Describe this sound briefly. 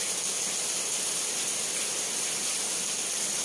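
Heavy rain falling, a steady even hiss that holds unchanged throughout.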